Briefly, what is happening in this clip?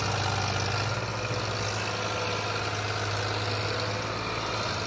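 Farmtrac 60 tractor's diesel engine running hard while pulling a fully loaded soil trolley uphill out of a pit.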